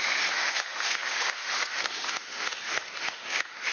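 Opera-house audience applauding: a dense clatter of many hands clapping at once.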